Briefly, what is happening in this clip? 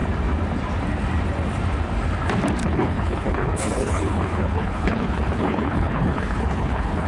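Fireworks display: many bursts merging into a continuous low rumble.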